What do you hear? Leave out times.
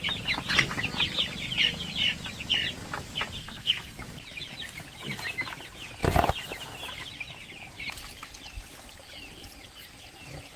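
A flock of young chickens peeping.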